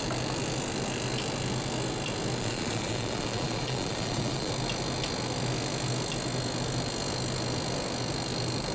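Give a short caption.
A small ultrasonic cleaner runs with a steady hiss and a faint high whine, the audible noise of ultrasonic cavitation in its water-filled tank.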